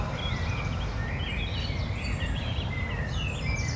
Hampstead Parish Church Churchyard, Hampstead, London - Hampstead Parish Church Churchyard
birds, people chatting, construction site nearby
18°C
5 km/hr 130
Greater London, England, United Kingdom, 30 March